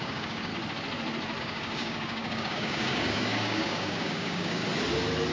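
City street traffic noise with a truck's engine running; its low engine note grows louder in the second half.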